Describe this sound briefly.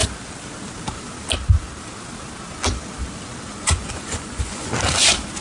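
Slime being poked with a fingertip, giving several sharp wet clicks and pops.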